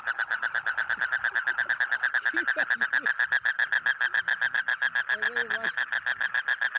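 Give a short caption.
A yellow-green male frog calling with its throat sac inflated: one long, unbroken, rapidly pulsed trill.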